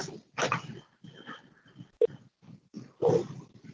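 A dog barking, heard through an attendee's open microphone on a video call: three short barks, one at the start, one about half a second in and one a little after three seconds, with fainter sounds between.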